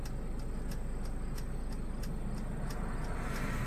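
Steady motor-vehicle rumble and hiss heard from inside a car cabin, with faint, evenly spaced ticking. A broader hiss swells near the end.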